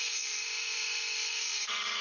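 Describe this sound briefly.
Bench belt-and-disc sander running, a steady motor whine with the hiss of a wooden workpiece held against the abrasive belt.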